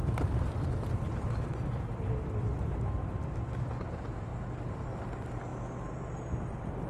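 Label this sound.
outdoor ambience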